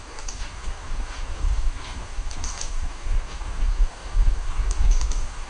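Clicking at a computer: quick keyboard and mouse clicks in three short runs about two seconds apart, over a low hum.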